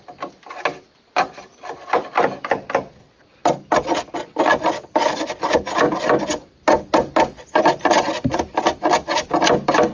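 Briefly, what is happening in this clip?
Rapid rasping strokes of a hand tool working wood, in runs broken by brief pauses.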